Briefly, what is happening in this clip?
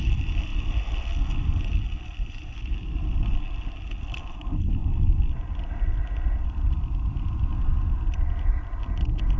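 Loud, uneven low rumble picked up by the onboard camera of a high-altitude balloon payload, swelling and easing throughout.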